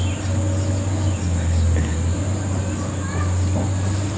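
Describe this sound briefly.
A steady high-pitched insect trill with a few short faint chirps over a constant low hum.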